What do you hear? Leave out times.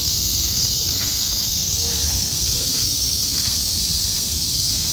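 Steady high-pitched chorus of insects over a low, even rumble.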